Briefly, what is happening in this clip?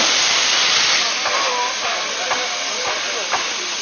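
Soviet P36 4-8-4 steam locomotive venting steam with a loud steady hiss as it approaches, steam blowing from its cylinder drain cocks.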